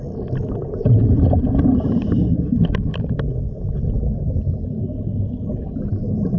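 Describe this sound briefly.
Underwater sound picked up by a camera: a steady low rumbling wash of water, with scattered sharp clicks and crackles and a few louder gurgling swells.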